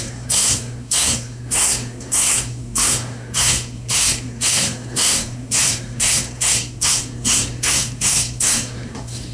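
Aerosol cooking-oil spray can giving short, separate hissing squirts, about two a second, one into each cup of a metal mini muffin pan to grease it.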